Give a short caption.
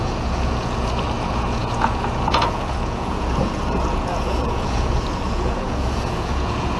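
Steady low drone of the party boat's engine, with wind on the microphone.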